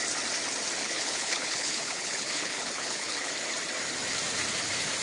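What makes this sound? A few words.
waterfall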